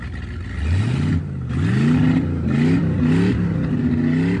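Engine revving: its pitch rises in several quick pulls, then holds steady and high.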